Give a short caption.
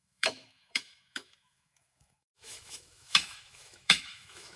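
Hand tool chopping into wooden timber of a house frame.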